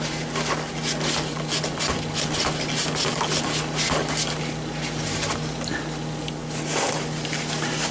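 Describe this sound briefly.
Tissue wiping and dabbing a plastic RC truck chassis plate dry: faint scratchy rubbing and small ticks.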